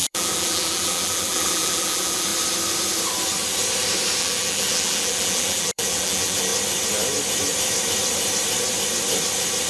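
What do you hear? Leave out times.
Hauser S50L jig grinder's high-speed grinding spindle running: a steady hiss with thin, high whining tones over it.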